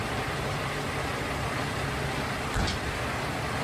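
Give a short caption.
Diesel railcar engines idling steadily while the two-car set is uncoupled.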